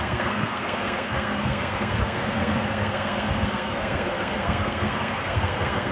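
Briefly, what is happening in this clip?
Steady low hiss of room noise with a faint hum, unchanging throughout, with no distinct events.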